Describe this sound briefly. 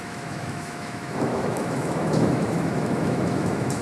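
Steady rain falling in a thunderstorm.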